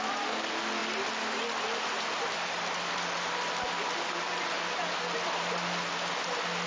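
Heavy rain pouring steadily on grass and garden leaves, an even, unbroken hiss.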